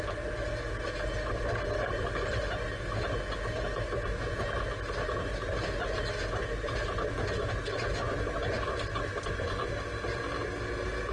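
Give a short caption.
Deutz-Fahr 5100G tractor engine running steadily on the move, heard from inside the cab, with scattered light knocks and rattles.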